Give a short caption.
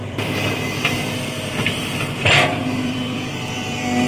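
Tata Hitachi crawler excavator's diesel engine running steadily while it moves soil.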